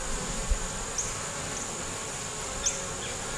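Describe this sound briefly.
Honey bees buzzing around an open nuc hive, a steady hum with no break.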